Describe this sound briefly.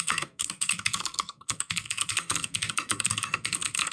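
Continuous fast typing on a Helix Lab Aaru aluminium TKL custom keyboard with stock Helix Skylar clicky switches, an aluminium plate, no foam and DCS keycaps: a dense stream of sharp key clicks.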